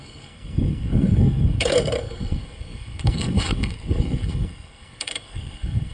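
Handling noise while a landed largemouth bass is held and unhooked: uneven low rustling and bumping, with a few short sharp clicks about two seconds in, around three and a half seconds in, and just past five seconds.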